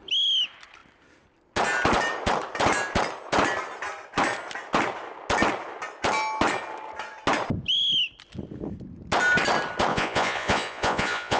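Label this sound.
gunfire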